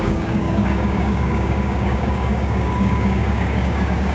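Diesel railcar engine running with a steady low drone, heard from aboard the train as it creeps slowly through the market.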